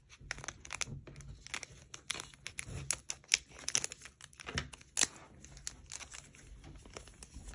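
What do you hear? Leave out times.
Foil Pokémon booster-pack wrapper crinkling and crackling as it is cut open with scissors and handled, in many short crackles with a few brief pauses.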